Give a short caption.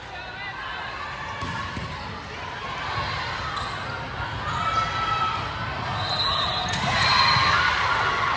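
Volleyball game sounds in a large, echoing gym: the ball bouncing on the hardwood floor and being struck, with players' and spectators' voices calling out.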